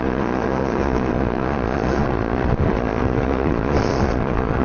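Yamaha X-City 250 scooter's single-cylinder four-stroke engine running steadily while riding, under a haze of wind and tyre noise on a wet road. There is a brief hiss about four seconds in.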